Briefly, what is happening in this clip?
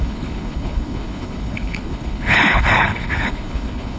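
Handling noises as a small sea bream is lifted out of the water and taken off the hook over a plastic kayak.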